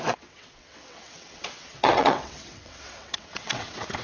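Handling noise: a short rustling burst about two seconds in, then a few light clicks and knocks.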